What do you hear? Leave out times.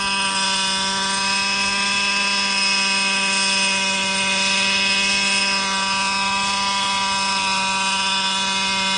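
JR Ergo radio-controlled helicopter's gas engine running steadily through its BH Hanson exhaust, with the main and tail rotors spinning while the model sits on its skids. The pitch dips and recovers slightly a few times.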